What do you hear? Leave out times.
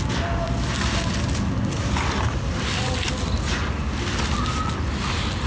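Dry red clay lumps crumbled by hand, with the loose dirt and grit pouring down in a run of small crackles and crunches. A steady low rumble of wind on the microphone runs underneath.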